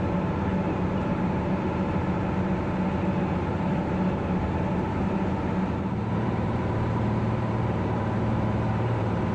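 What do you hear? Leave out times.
International Harvester 1486 tractor's six-cylinder turbo diesel running steadily as the tractor drives across the field, heard from inside the cab.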